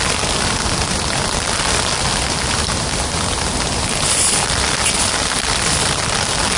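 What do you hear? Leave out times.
Rain falling steadily as an even pattering hiss, with three sharp ticks standing out from it.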